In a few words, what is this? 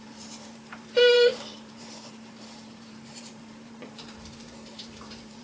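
vocal sound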